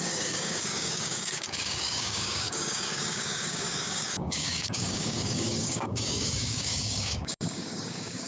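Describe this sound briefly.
Aerosol spray-paint cans hissing in a run of spray bursts of varying length that start and stop abruptly.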